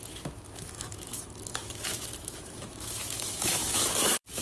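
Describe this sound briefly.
Clear plastic stretch wrap crinkling and tearing as it is snipped with scissors and peeled off a cardboard box, in irregular crackly bursts broken by a few brief silent gaps.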